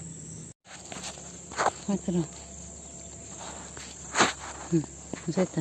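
Steady high-pitched insect chorus, with a brief cut-out about a second in, a few sharp clicks and short, quiet voice sounds.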